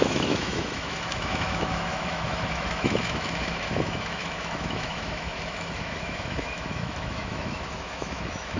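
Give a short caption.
Warship-class diesel-hydraulic locomotive's engines running steadily as it moves slowly light engine.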